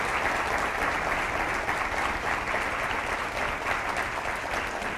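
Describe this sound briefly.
Audience applauding.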